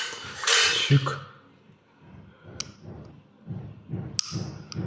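A metal knife scraping and tapping against a plastic ceiling plinth as cotton wool is pushed into the gap along the wall: a rush of scraping at the start, then a few sharp clicks, with faint voices underneath.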